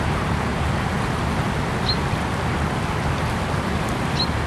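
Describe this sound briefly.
Steady rushing of a fast, shallow river running over its bed.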